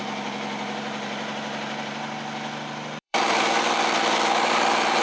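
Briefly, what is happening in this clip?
Heavy diesel truck engine running steadily, heard from inside the cab, with gravel-road and rattle noise.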